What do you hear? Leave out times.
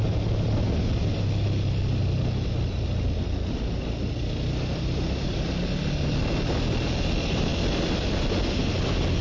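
Motorcycle engine running under way with wind rush, recorded on a helmet camera.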